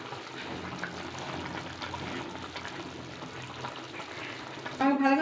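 Cauliflower and potato curry bubbling at a steady boil in a karahi on a gas stove, its water just added to the spiced vegetables. A woman's voice starts near the end.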